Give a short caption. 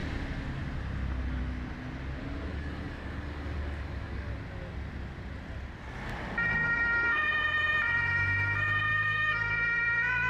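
Traffic noise and a vehicle engine.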